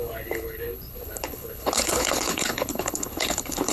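Thin plastic bag crinkling and rustling as it is handled, a quick run of crackles starting about halfway through, after a faint voice in the first half.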